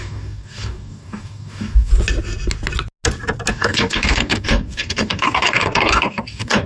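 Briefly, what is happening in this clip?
Ratcheting wrench clicking in quick runs as it tightens an oil cooler line fitting on a new radiator.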